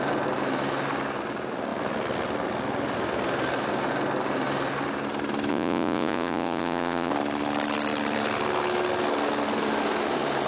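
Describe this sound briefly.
Light turbine helicopters of the Écureuil/Fennec family running close, a steady rotor thrum with a high, thin turbine whine.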